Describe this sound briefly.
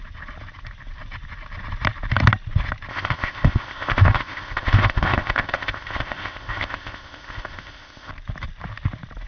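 Mountain bike ridden fast down a dirt forest trail: tyre noise on the dirt with frequent sharp knocks and rattles from the bike hitting bumps.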